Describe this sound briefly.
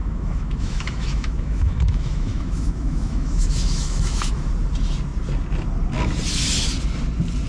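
Steady low road and tyre rumble from a BMW iX3 electric SUV driving.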